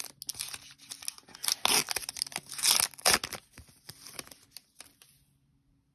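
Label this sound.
card pack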